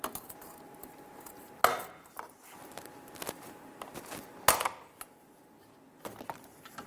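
Light clicks and scraping of a pry tool working drilled-out rivets loose from the metal flange of a plastic fuel filler neck cover, with two sharper knocks about one and a half and four seconds in.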